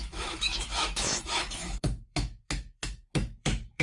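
Rhythmic rasping strokes: a dense, uneven run for about two and a half seconds, then eight short, separate strokes at about three a second.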